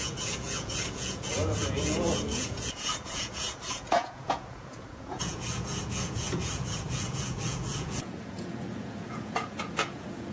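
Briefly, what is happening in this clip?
Hand hacksaw sawing through a cast metal piston held in a lathe chuck, in quick, steady back-and-forth strokes.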